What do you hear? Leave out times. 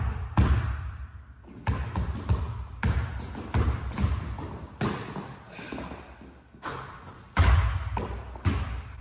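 A basketball dribbled hard on a hardwood court, in runs of quick bounces broken by short pauses, with short high squeaks of sneakers on the wooden floor.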